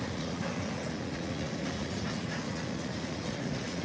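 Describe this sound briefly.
A long freight train's wagons rolling past close by: wheels clicking over rail joints in a rapid clatter over a low rumble.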